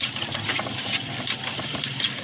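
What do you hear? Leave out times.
Metal spatula scraping and clinking against a steel wok while tocino sizzles in hot oil.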